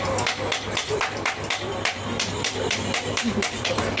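Sharp, even tapping at about four strikes a second, a utensil struck against the crepe griddle, over a steady low hum.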